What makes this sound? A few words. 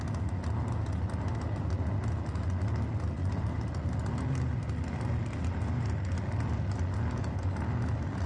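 dragster engine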